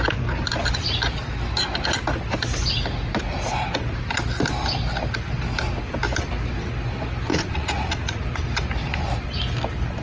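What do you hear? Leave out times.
Irregular metallic clicks and clinks of hand tools working on a car battery's terminal and hold-down fastenings.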